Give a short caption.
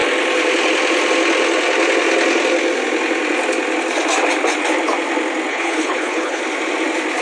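Diesel engine of a JCB backhoe loader running steadily under load while the backhoe digs soil. A few sharp knocks stand out along the way.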